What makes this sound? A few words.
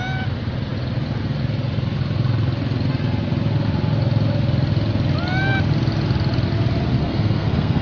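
monkey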